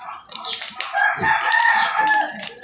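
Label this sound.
rooster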